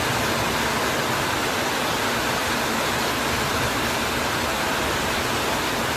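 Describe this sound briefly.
Heavy rain falling steadily on a corrugated metal roof and broad banana leaves, an even, unbroken hiss.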